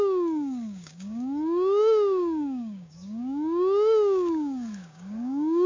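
Sweep tone from a phone speaker-cleaner app: one tone with a buzzy edge that glides up and back down between low and middle pitch, one rise and fall about every two seconds, loudest at the top and dipping at the bottom. The sweep is played to clean dust and moisture out of the phone's speaker.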